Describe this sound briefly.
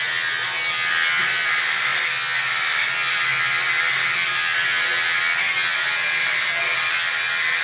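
Electric hair trimmer running steadily as it clips hair on the back and sides of a head.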